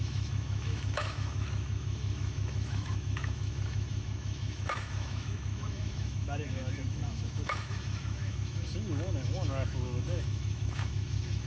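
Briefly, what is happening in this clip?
Two-piece carbon composite slowpitch softball bat, the 2020 ONYX Ignite, hitting pitched softballs.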